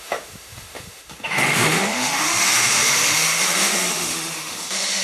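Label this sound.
electric motorcycle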